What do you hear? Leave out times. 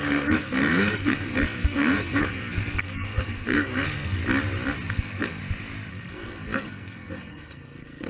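KTM 250 dirt bike engine revving up and down over and over at trail speed.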